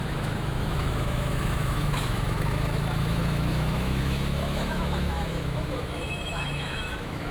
中華街, Fengshan Dist., Kaohsiung City - Food Shop Street
Walking through the Food Shop Street, traffic sound